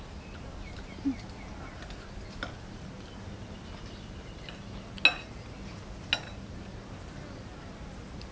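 Metal spoon clinking against a ceramic bowl while scooping food: three sharp clinks with a brief ring, the loudest a little past halfway.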